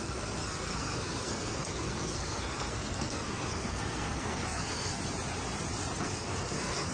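Steady rain falling, an even hiss with faint scattered drops and no change in strength.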